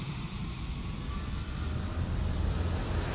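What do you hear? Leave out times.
F-100 Super Sabre jet flying past.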